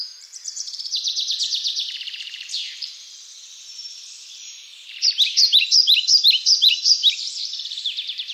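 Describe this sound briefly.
Songbird singing in bouts of quick, repeated, downward-slurred chirps, with fast trills between the bouts and short pauses.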